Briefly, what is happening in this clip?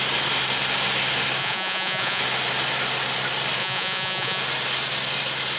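Yanmar tractor engine running under load as it drives a round baler through rice straw, with a dense hiss of machinery over the steady engine note.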